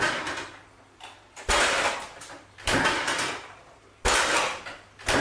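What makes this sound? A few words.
refrigerator door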